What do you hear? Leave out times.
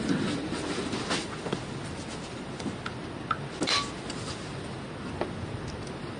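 Packaging of a new brake set being unpacked by hand: several stretches of crinkling and tearing wrapping.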